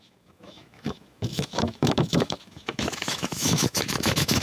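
White paper crinkled and rubbed right up against a wired earbud microphone: a close, dense crackling that starts about one and a half seconds in and grows busier toward the end.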